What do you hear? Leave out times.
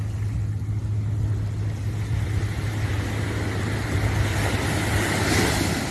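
Small waves breaking and washing up a sandy beach.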